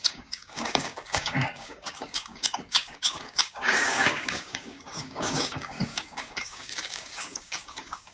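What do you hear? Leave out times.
Close-miked chewing and gnawing of meat on the bone, with wet smacking and many short tearing clicks throughout.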